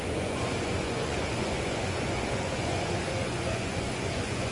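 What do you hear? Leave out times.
Steady roar of rushing water from the waterfall and its stream.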